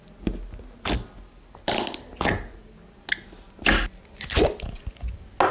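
Thick, glossy slime being poked and pressed with fingers in a plastic tub, giving about ten sharp, irregularly spaced pops and clicks.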